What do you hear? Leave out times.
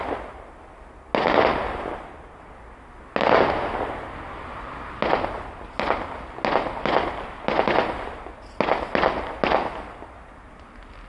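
Fireworks going off.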